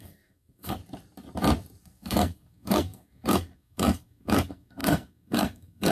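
Manual can opener cutting around the lid of a tin can: a crunching scrape with each turn of the crank, about two turns a second, starting about half a second in.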